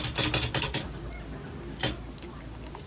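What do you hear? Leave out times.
Biting into a slice of pizza.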